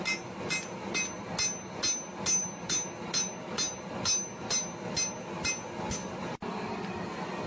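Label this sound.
hammer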